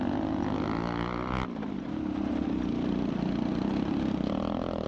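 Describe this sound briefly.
Motorcycle engine running under load on rough ground, its pitch rising and falling as it revs.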